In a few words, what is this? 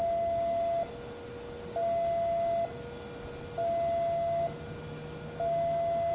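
level crossing alarm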